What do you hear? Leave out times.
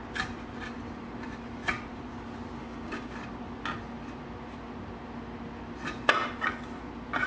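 Hard parts of an inline skate frame clicking and clacking as large skate wheels and their axle bolts are fitted into it and worked by hand and with a small tool.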